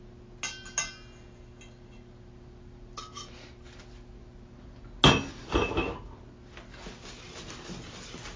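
Clinks and knocks of a blender jar against a stainless steel mixing bowl as the batter is poured out, with two louder knocks about halfway through, then faint scraping in the bowl.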